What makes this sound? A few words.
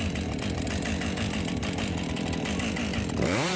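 chainsaw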